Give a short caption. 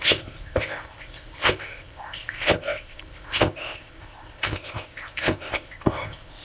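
Cleaver chopping chilies on a wooden board.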